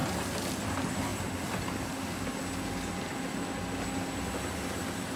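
Caterpillar 365C crawler excavator's diesel engine running steadily with a constant low hum while the machine digs.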